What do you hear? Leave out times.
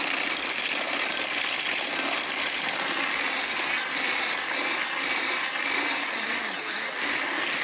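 Corded electric stick blender running in a bowl of dry bath bomb mixture.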